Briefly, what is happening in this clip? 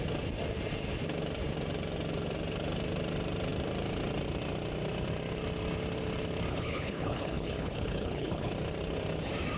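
Go-kart engine heard on board, running hard through a lap, its pitch rising and falling repeatedly as the kart accelerates out of corners and lifts off for the next one.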